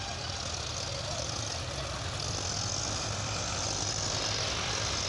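Farm tractors' diesel engines running together in a steady low drone.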